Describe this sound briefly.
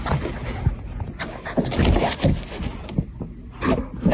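French bulldog puppy rolling and wriggling on its back on a shag carpet: scratchy rustling of its body and paws against the carpet in two spells, with a couple of dull bumps.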